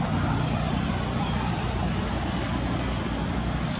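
Steady low hum of a running vehicle engine under an even outdoor background hiss.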